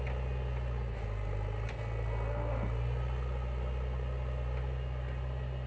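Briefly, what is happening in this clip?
JCB 3DX backhoe loader's four-cylinder diesel engine running steadily as the machine backs up the dirt track.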